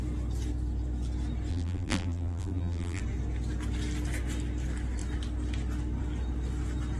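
Soft rustling and light taps of hands handling and rolling a thin pastry sheet on a baking mat, with one sharper tap about one and a half seconds in, over a steady low hum.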